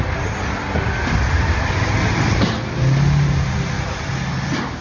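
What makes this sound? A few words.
truck engine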